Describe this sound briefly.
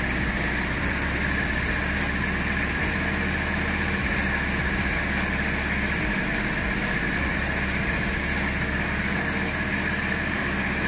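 Steady, unbroken drone of a small air compressor running to feed a gravity-feed spray gun, with the gun's air hissing as it sprays paint.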